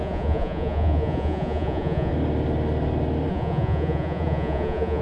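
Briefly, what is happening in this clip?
Kioti DK40se tractor's diesel engine running steadily, heard from inside the closed cab.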